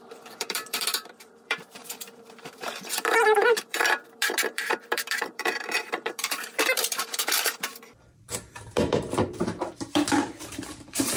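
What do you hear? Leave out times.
Kitchen knife cutting strawberries on a thin plastic cutting board, in irregular sharp taps.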